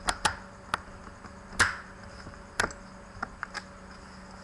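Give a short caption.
Sharp plastic clicks and snaps, about fourteen at uneven intervals, as the Asus S200E laptop's bottom case is pressed shut around its edges and its clips snap into place.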